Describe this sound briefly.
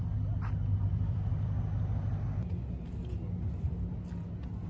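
Car traffic on the road, a steady low engine rumble.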